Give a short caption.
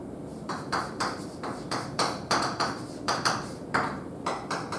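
Chalk writing on a blackboard: a few separate chalk taps and strokes.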